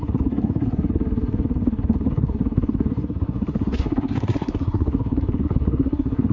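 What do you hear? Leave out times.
Honda CRF 450L motorcycle's single-cylinder four-stroke engine running steadily at low revs.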